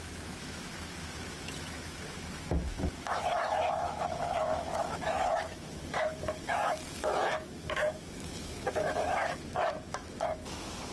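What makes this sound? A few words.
frying pan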